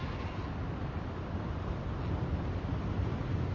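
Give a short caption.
Steady rumble of wind buffeting the microphone, mixed with the wash of surf against rocks.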